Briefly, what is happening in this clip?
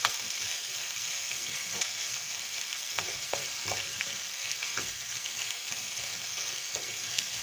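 Beef frying in a pan with a steady sizzle while being stirred, the spatula scraping and clicking against the pan.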